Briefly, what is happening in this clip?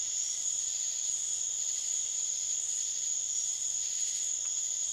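A steady chorus of night insects.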